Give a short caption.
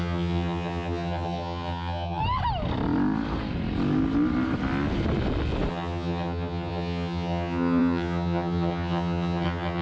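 Dirt bike engine revving while riding.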